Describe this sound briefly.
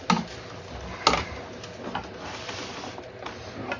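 Scattered clicks and knocks as red PLA filament and its plastic spool are handled at a 3D printer's filament intake.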